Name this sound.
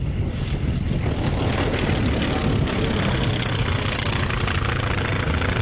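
propeller aircraft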